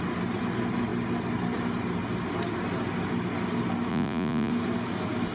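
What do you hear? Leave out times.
A steady machine drone: a low hum under a constant hiss.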